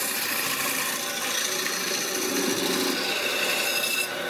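Hand-held gouge cutting into a wooden disc spinning on a belt-driven lathe: a steady scraping hiss as shavings peel off, over the lathe's electric motor running. The scraping eases a little about four seconds in.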